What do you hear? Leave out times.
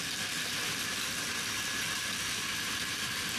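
N-scale model trains running through a hidden staging yard and helix: a steady whir of small electric locomotive motors and wheels on the track, with a faint steady whine.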